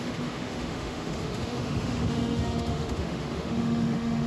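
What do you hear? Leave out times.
N-scale model freight train rolling along its track: a steady, even rolling hiss with a faint hum that comes and goes.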